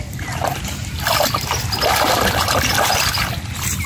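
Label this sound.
mud splashing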